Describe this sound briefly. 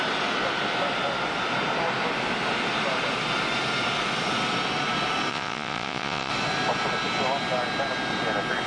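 The four Pratt & Whitney F117 turbofans of a CC-177 (C-17) Globemaster III running at low taxi power: a steady, loud jet whine.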